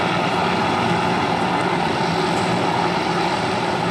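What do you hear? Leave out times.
Sikorsky S-64 Skycrane helicopter flying, its rotors and twin turbine engines making a steady drone.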